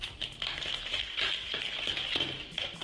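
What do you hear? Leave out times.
A fork beating eggs and sugar in a plastic bowl: rapid, uneven clicking and tapping of the fork against the bowl with a wet stirring sound.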